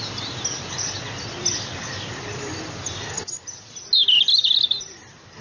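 Outdoor ambience of birds chirping over a faint hiss. About three seconds in, the background changes abruptly and a louder burst of bird chirps follows.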